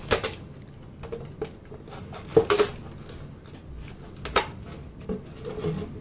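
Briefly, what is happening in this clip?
Empty plastic soft-drink bottle being handled and cut with a knife: scattered crackles, taps and clicks of the blade and thin plastic.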